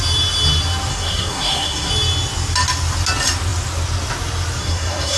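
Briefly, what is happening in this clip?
A slotted steel spoon scrapes and clinks against a steel kadhai as fried onions are lifted out of hot oil, which sizzles faintly. Under it runs a steady low hum.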